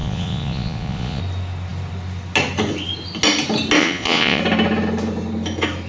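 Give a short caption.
Metal parts of a ride-on mower's cutter deck clinking and rattling as the belt pulley wheel is handled and fitted back on: a string of irregular clanks and knocks.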